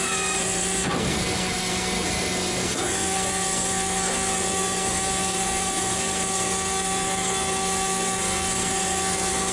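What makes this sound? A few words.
band saw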